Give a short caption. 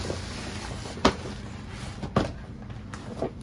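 Paper shopping bag rustling as a shrink-wrapped laptop box is slid out of it onto a desk, with a few sharp taps and knocks from the box and bag being handled.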